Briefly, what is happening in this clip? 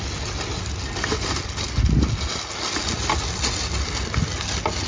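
Plastic wrapping crinkling and rustling as tools are handled and pulled out of a fabric tool bag, with scattered small clicks and knocks.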